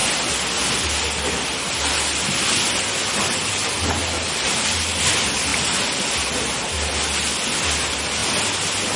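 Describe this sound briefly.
Artificial wave pool waves surging and breaking against the pool wall: a loud, steady rush of crashing, splashing water.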